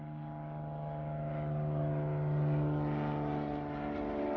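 Radio-control model airplane's motor and propeller running steadily, fading in from silence and growing louder over the first two seconds.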